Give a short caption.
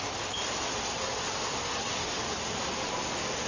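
Standard gauge tinplate model train, a scratch-built McKeen motor car with its trailer car, running steadily on three-rail steel track, the wheels and electric motor giving a continuous rolling hiss.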